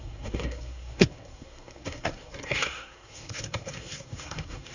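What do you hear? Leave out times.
Plastic dash fascia and double-DIN car stereo being pressed back into a Honda Civic FN2's dashboard: rustling, small knocks and handling noise.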